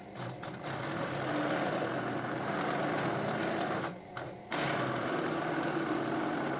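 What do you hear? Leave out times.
Benchtop drill press running as its bit drills holes into a coconut shell half, the motor sound rising and falling as the bit bites into the shell.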